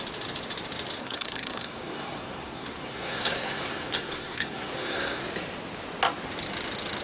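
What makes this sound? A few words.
servo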